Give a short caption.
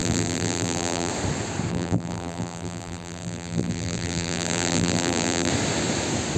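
Small sea waves breaking and washing up on the shore, with wind buffeting the microphone.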